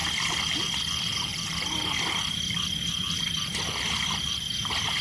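Frogs croaking in a steady chorus from the flooded field.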